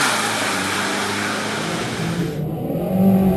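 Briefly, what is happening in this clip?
Race-prepared Ford Transit van's diesel engine pulling hard uphill, a loud rush with the engine note rising.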